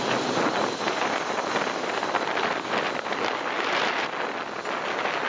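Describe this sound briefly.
Cab ride on Everett Railroad's 2-6-0 steam locomotive No. 11 under way: a steady rush of steam, running gear and wheels on the rails.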